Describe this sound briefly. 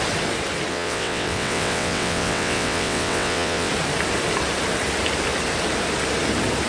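Heavy rain falling in a steady downpour, an even unbroken hiss of water.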